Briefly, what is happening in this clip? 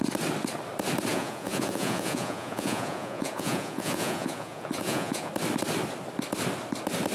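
412-shot compound fireworks cake firing.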